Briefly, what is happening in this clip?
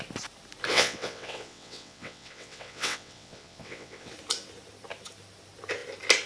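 Small plastic clicks and taps of a children's toy makeup set being handled.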